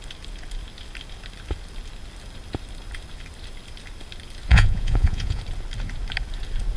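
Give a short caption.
Steady fine underwater crackling.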